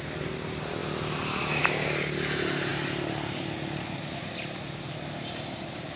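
Motor vehicle engine running steadily, swelling a little about one and a half to two and a half seconds in; a sharp click about one and a half seconds in.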